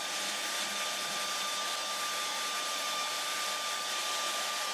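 Handheld hair dryer blowing steadily on a canvas, a rush of air with a thin steady whine, drying wet acrylic paint.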